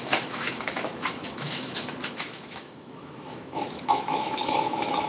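Card-stock paper pieces rustling and tapping as they are sorted and handled, then a steady tone starting about four seconds in and lasting nearly two seconds.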